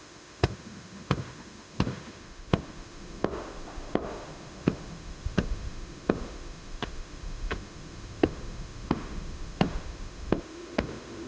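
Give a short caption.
Homemade wooden hand tamper, a square wooden block on a long handle, pounding wet red clay in a footer trench.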